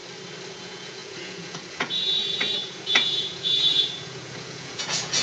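Cast-iron rotavator gearbox housing clinking and scraping against a lathe's four-jaw chuck as it is seated by hand. There are a few sharp metal clicks and short ringing scrapes from about one and a half seconds in, then a louder clatter of knocks near the end, over a steady low hum.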